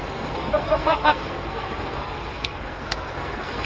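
Sea washing against the jetty's concrete blocks, with wind rumbling on the microphone. About a second in comes a quick cluster of short pitched calls, and near the end a couple of sharp clicks.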